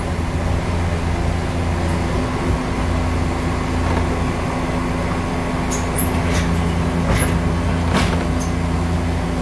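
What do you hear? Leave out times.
Diesel engine of a MAN NL263 Lion's City city bus running steadily, heard from inside the bus as it stands at a stop.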